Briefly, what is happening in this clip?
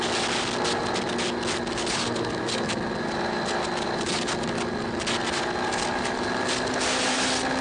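Motorcycle engine running at steady road speed.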